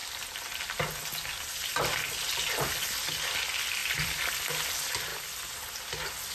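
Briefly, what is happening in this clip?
Chicken innards sizzling as they are stir-fried, with the scrapes and knocks of stirring.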